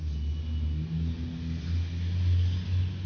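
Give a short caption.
Loud low mechanical rumble with a steady hum that shifts slightly in pitch now and then.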